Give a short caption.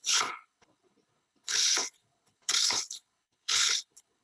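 Sampled crunching, cutting sounds laid out as a sound-art composition.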